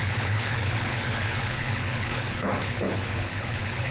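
Chicken, onion and ginger sizzling steadily in an aluminium wok as fish sauce is poured in, over a steady low hum. Two short knocks come about two and a half and three seconds in.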